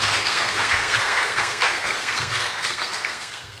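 Audience applauding in a lecture hall, a dense patter of clapping that dies away near the end.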